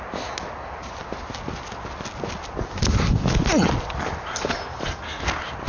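A cricket fast bowler's run-up footsteps on artificial turf, a soft quickening patter, ending about two and a half seconds in with a loud thud of the delivery stride and a short effortful grunt as the ball is bowled.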